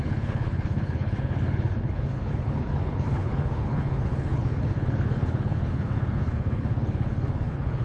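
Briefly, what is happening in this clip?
A motor scooter being ridden in traffic, with a steady engine and road rumble throughout.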